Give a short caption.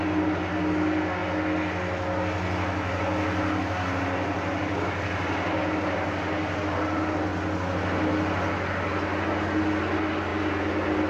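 Small single-cylinder petrol engine of a vibrating plate compactor running steadily while the plate is worked over newly laid interlocking concrete paving blocks, settling them into place.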